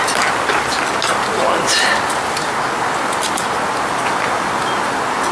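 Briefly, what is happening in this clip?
A few faint clicks and rustles of wires and alligator clips being handled and connected, over a steady quiet background hiss.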